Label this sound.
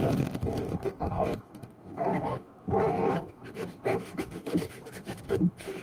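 pastel pencil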